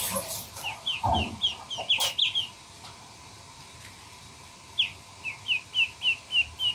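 Duckling peeping: a run of short, high peeps at about four a second, a pause of a couple of seconds, then a second run. There is a light click in the middle of the first run.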